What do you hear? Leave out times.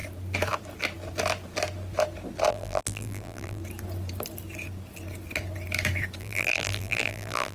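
Wet chalk being bitten and chewed close to the microphone.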